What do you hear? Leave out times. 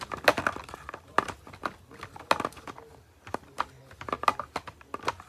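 Plastic bottle and toy 'ingredients' being stirred around in a plastic tub: a busy run of irregular crinkles, clicks and knocks.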